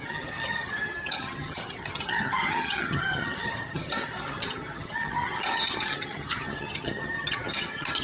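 Metal spoon clinking now and then against a glass bowl as broth is scooped and eaten, with repeated wavering calls in the background.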